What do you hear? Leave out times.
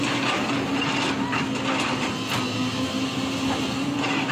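JCB tracked excavator's engine running with a steady drone as its steel bucket pushes a large boulder across the dirt, with irregular knocks and scrapes of metal on rock and ground.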